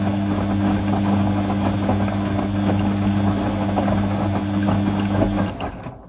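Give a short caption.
Beko D2 8101E washing machine's drum motor turning the drum with a steady hum while the wet laundry sloshes in the water, during the cool-down stage of its main wash.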